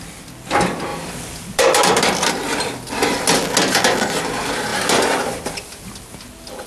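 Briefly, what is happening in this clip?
Kitchen oven being loaded and set for roasting.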